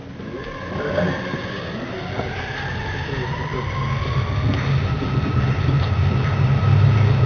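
Yokohama Municipal Subway Green Line 10000-series linear-motor train pulling away, heard from inside the car as it accelerates. A short knock at the start, then the motor drive's whine rises steadily in pitch while the low rumble of the running gear grows louder.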